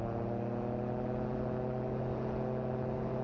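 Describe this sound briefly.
Gyroplane's Rotax engine running at high power.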